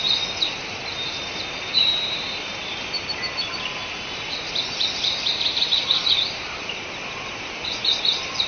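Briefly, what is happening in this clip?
Small songbirds singing.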